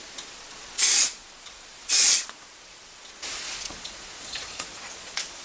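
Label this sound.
spray can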